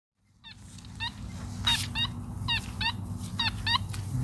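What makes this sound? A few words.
birds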